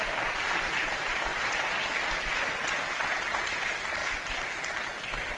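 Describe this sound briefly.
Legislators applauding the speaker just called to the floor.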